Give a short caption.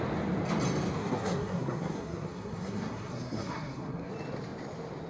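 A passing electric-hauled express train on the adjacent track, heard from the door of a moving train.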